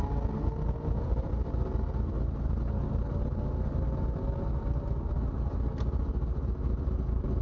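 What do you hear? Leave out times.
Race car engine running inside its stripped cabin with a steady low rumble, its note rising and falling.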